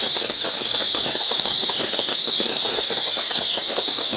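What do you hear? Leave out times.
Fireworks going off.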